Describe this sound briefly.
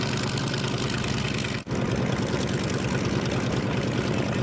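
The twin radial engines of a B-25 Mitchell bomber running at low power as it taxis, a steady, heavy propeller-engine drone. It is broken by two abrupt edit cuts.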